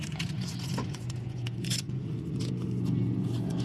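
Steady low hum of an idling car heard inside the cabin. Over it come rustling and a series of short clicks as the nylon straps and plastic buckles of a dog booster seat are pulled and fastened around the centre console, mostly in the first half.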